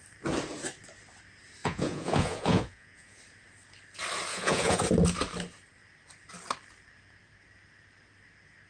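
Handling noises from a diecast model car and its packaging: three bursts of rustling and knocking, with a sharp knock about two and a half seconds in and a light click about six and a half seconds in.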